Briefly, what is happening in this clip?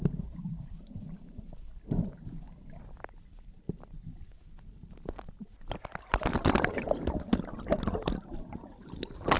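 Muffled water sloshing and bumps heard through a camera held underwater.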